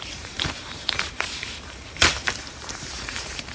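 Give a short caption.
Latex examination gloves being stretched, pulled and flexed on the hands.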